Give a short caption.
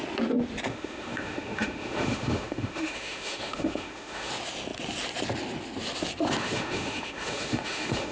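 Paper towel rustling with scattered small clicks and taps as a fountain pen cap is turned by hand to screw it onto a metal finial held in locking pliers.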